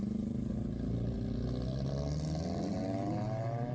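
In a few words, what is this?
car engine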